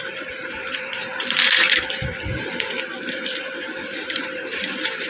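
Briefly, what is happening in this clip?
A crisp deep-fried snack being broken apart by hand.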